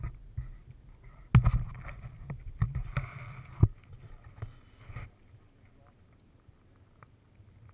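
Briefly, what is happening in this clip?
Handling noise on a GoPro camera as it is carried through dry brush: irregular sharp knocks and scrapes with rustling.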